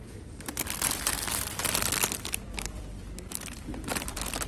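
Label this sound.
snack bag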